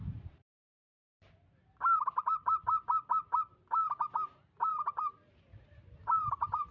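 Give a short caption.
Zebra dove (perkutut) calling.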